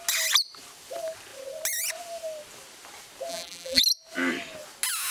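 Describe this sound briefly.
Peach-faced lovebirds giving about six short, harsh, high screeches and chirps.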